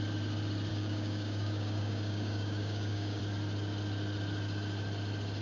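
JCB tracked excavator's diesel engine running steadily with a low, even hum as the machine is driven off a low-bed trailer.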